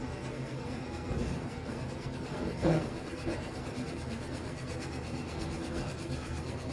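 Derwent colourless burnishing pencil rubbing in small circles over layers of coloured pencil on paper: a faint, continuous scratchy scribbling, with a couple of brief louder scrapes about a second and a half and two and a half seconds in, and again near the end. A low steady hum sits underneath.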